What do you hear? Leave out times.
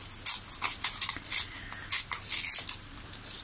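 A small piece of paper torn by hand in a series of short rips along its edges, ripping off the straight edges to leave them rough.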